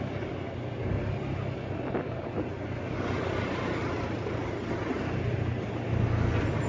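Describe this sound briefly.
Road traffic heard from a motorcycle.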